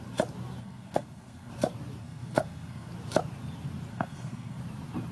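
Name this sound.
cleaver chopping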